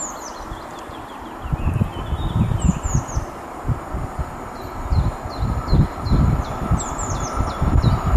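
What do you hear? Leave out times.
Electric multiple-unit passenger train running away along the track.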